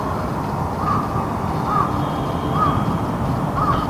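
A crow cawing four times, about once a second, over a steady low hum of city background.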